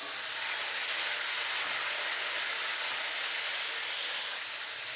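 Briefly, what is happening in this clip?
Chopped tomatoes and lemon slices sizzling in hot oil with whole spices in a metal karahi, stirred with a silicone spatula.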